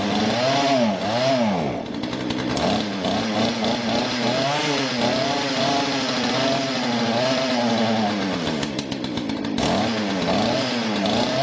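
Small two-stroke chainsaw engine of about 40 cc being test-run after a carburetor cleaning, the throttle blipped so that its pitch rises and falls about once a second, with one deeper drop about a second in.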